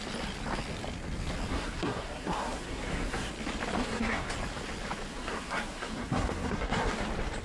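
Mountain bike descending a rough, rocky trail: tyres rolling over dirt and stones with a constant rattle and clatter from the bike, and a low rumble underneath. There is one sharp knock about two seconds in.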